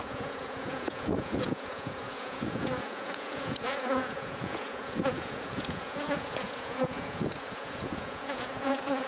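Honeybees buzzing steadily over an opened hive full of frames, with a few sharp knocks of the hive being worked.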